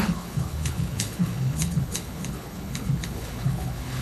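Grooming scissors snipping a schnauzer's coat on the leg: a series of short, sharp snips at irregular intervals over a low steady hum.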